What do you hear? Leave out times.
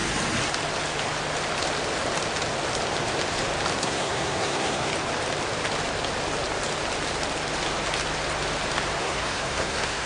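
Steady rain falling, an even hiss.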